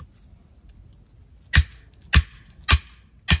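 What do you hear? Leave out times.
Wooden baton striking the spine of a Terra Knives Forester knife, batoning it through a small piece of oak: sharp wooden knocks.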